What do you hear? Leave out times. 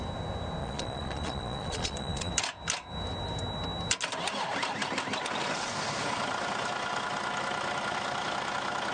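Freightliner Cascadia's DD15 diesel being started straight from the starter, with a jumper wire across the solenoid and starter positive terminals to get around a no-crank fault. It cranks with a low rumble and several sharp clicks.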